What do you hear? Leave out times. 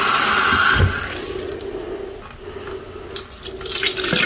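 Water running from a tap into a container.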